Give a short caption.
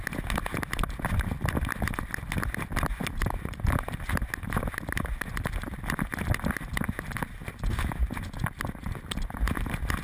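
A running dog's rapid footfalls jolting a dog-mounted GoPro camera.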